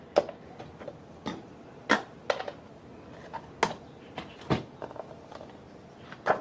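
Scattered sharp clicks and taps, about eight spread unevenly over several seconds, from paper and plastic craft tools being handled and set down on a paper trimmer and cutting mat.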